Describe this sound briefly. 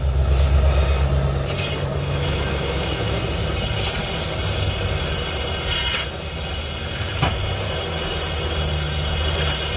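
Gas torch flame burning inside a two-stroke motorized-bike expansion-chamber exhaust: a steady rushing noise with a low rumble, rising and falling in strength. The pipe is being heated to burn off carbon buildup.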